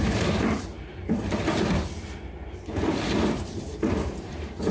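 Push cable of a micro-reel drain inspection camera being fed into the drain line by hand, sliding and rubbing in four separate strokes about one and a half seconds apart.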